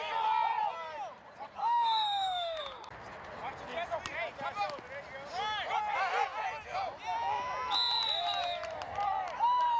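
Players and sideline voices shouting and calling out, many overlapping and unintelligible. A referee's whistle gives two short, steady high blasts, about one and a half seconds in and about seven and a half seconds in.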